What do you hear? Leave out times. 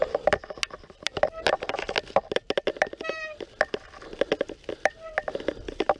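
Mountain bike clattering over a rough forest trail: a dense, irregular run of sharp knocks and rattles from the bike and its handlebar-mounted camera.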